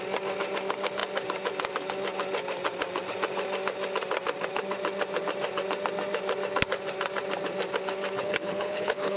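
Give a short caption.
Electric drive of a 1/16-scale RC jaw crusher model running, a steady whine slowly rising in pitch over a fast rattle.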